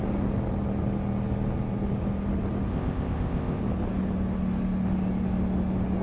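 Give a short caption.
Yamaha MT-07's parallel-twin engine running through an Akrapovič exhaust at a steady cruise, its pitch holding almost constant with only a slight easing of the throttle mid-way.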